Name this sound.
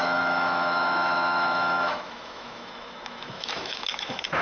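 fuel pump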